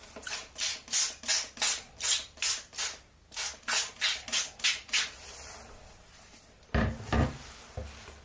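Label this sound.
rubbing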